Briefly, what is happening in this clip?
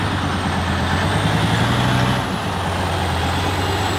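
Heavy off-road trial truck's diesel engine revving and labouring.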